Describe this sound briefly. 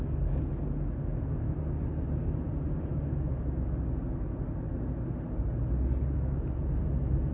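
A car driving, heard from inside the cabin: a steady low rumble of engine and tyres on the road.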